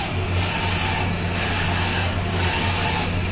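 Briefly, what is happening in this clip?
Flatbed UV printer running.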